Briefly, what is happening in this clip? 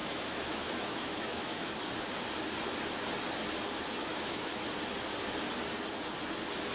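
Riding mower engine running steadily while an aerosol spray, starting fluid or carb cleaner, hisses into its intake in long bursts with short pauses; the engine is being kept going on the spray, a sign it is not getting fuel through the carburetor.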